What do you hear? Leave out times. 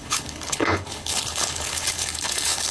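Plastic bags crinkling and rustling as wet plants are unpacked and handled by hand, with scattered light clicks and ticks.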